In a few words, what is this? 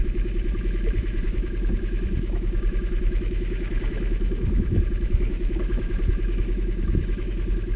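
outboard motor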